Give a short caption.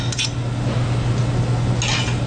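Short metallic clinks and taps of steel pump parts and bolts being handled and fitted by hand, over a steady low hum.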